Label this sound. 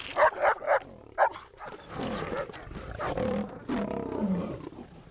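lion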